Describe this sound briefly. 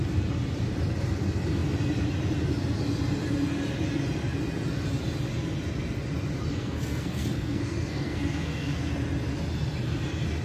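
Double-stack intermodal freight train's well cars rolling past, a steady noise of steel wheels running on the rails.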